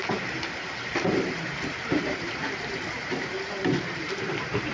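Rice-flour malpua frying in hot oil in a pan, a steady sizzle, with a few light knocks of a spatula against the pan, the sharpest about a second in and near four seconds.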